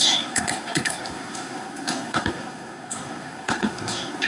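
Keystrokes on a computer keyboard: about ten short, sharp clicks at irregular spacing, some in quick pairs.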